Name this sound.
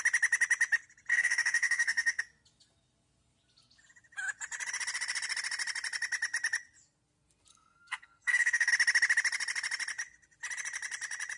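laughingthrush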